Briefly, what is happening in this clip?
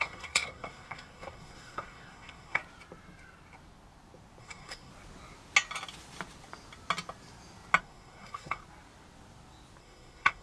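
Cast-iron Bee-Tee Whirlwind forge blower being handled and worked on.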